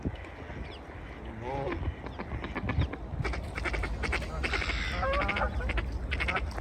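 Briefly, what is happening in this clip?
Geese honking in short calls again and again from a flock of waterfowl.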